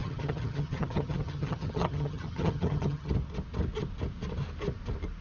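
Irregular knocks and clicks, several a second, of a plastic-coated steel Erector pipe being pushed and worked into its joints until it seats firmly, over a low rumble.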